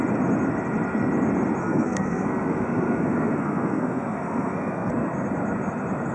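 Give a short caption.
Airbus A319 jet engines at low taxi power: a steady, even hiss and drone with a faint high whine.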